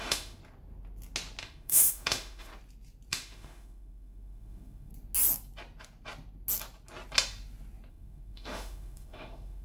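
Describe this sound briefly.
A dozen or so short, sharp metal scrapes and clicks at irregular intervals, as a steel pick works cam bearings and their seals out of the bearing holders.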